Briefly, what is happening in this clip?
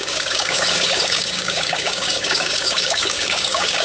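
Water trickling and splashing steadily as it spills over the edge of a small stone fountain basin.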